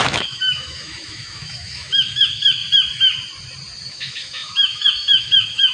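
Two runs of rapid, evenly spaced high chirps, about five a second, from a small animal, over a steady high drone of insects; a brief noise burst at the very start.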